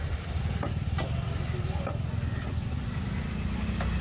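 Steel cleaver chopping tuna on a wooden log chopping block: two sharp strikes about a second apart, with a fainter knock between them and another near the end. Under them runs a steady low rumble of road traffic.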